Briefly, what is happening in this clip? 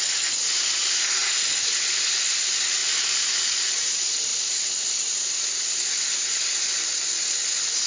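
CNC-converted 9x20 benchtop metal lathe running a programmed cut on a bearing adapter.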